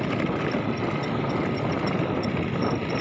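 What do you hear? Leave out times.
A motorcycle running steadily while it rides along a bumpy dirt track.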